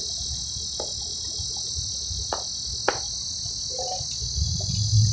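Steady, high-pitched drone of insects in the summer foliage, with a few faint clicks.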